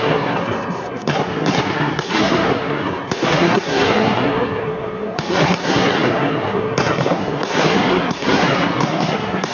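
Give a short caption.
Aerial fireworks display.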